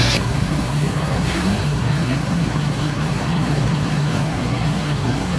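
Condensing unit of a True three-door reach-in freezer running, a steady low hum from the compressor and condenser fan. A hiss cuts off abruptly about half a second in.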